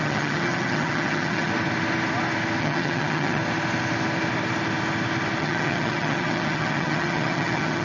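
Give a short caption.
A military vehicle's engine running steadily.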